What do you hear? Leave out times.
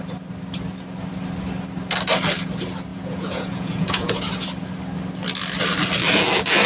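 Cloth rustling and the scrape of a zipper slider being worked onto a zipper tape, in short bouts with a few light clicks.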